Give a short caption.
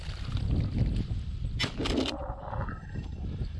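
Wind rumbling on the microphone and footsteps crunching through dry grass.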